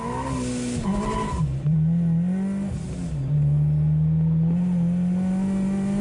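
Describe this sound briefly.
Supercharged 2007 Honda Civic Si 2.0-litre four-cylinder engine, heard from inside the cabin, revving hard as the car pulls away and accelerates on track.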